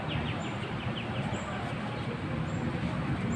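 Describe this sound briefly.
Classroom ambience.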